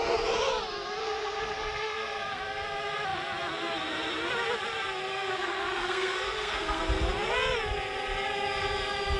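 Parrot Bebop 2 quadcopter's motors and propellers whining in flight, the pitch mostly steady but rising briefly twice, about half a second in and again late on, as the throttle changes.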